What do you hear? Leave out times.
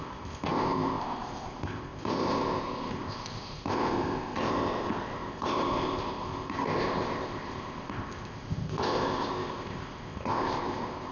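Tennis groundstroke rally.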